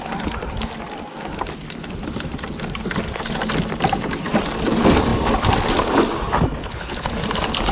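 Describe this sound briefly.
Hardtail e-mountain bike riding a dry dirt trail: tyres rolling over the ground and the bike clattering and rattling over bumps, with low wind rumble on the microphone.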